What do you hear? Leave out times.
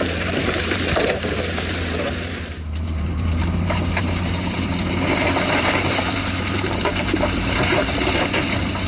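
Heavy diesel earthmoving machinery running steadily, with rock clattering and scraping over the engine noise.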